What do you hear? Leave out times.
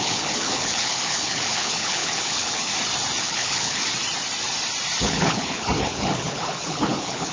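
Heavy thunderstorm rain pouring down in a steady loud hiss.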